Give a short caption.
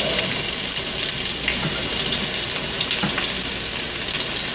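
Sliced onions sizzling in hot oil in a nonstick frying pan over high heat, stirred with a wooden spatula that knocks against the pan now and then.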